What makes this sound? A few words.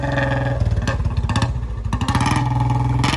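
motorcycle engine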